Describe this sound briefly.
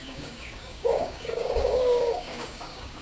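Australian doves cooing.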